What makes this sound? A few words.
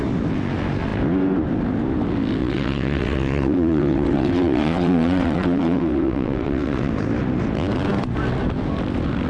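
motorcycle engine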